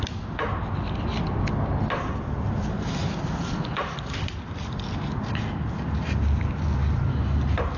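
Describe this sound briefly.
Irregular light clicks, taps and rubbing as the opened impact driver's plastic housing and internal parts are handled and wiped with a cloth on a metal workbench, over a low steady hum.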